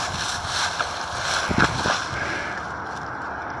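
Steady outdoor background noise, like wind on a phone microphone, with a faint rustle or knock about two seconds in.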